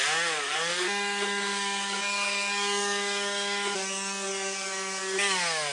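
Corded electric sander switched on with a wavering rise in pitch, running steadily, then switched off and winding down with falling pitch near the end; it is being used to smooth the rough jigsaw-cut edge of a hole in a wooden tabletop.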